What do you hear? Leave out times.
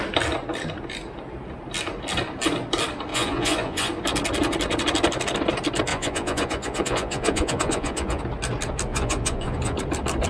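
Hand ratchet backing out a 10 mm bolt: its pawl clicks rapidly and evenly as the handle is swung back and forth.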